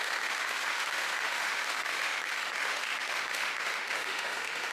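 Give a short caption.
Concert hall audience applauding.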